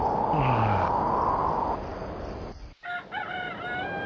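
A loud, steady rushing sound cuts off abruptly, and about three seconds in a rooster crows once.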